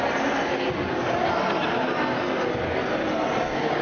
Orlando Airport, waiting in lounge, Florida
Orlando Airport, Florida. Crowds, Field.
Orlando, FL, USA